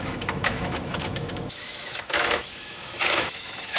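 Handheld power drill-driver driving the screws that fasten a truck's instrument cluster into the dash: three short spins, each rising and falling in pitch, starting about two seconds in. Before them, light clicks as the cluster is fitted into place.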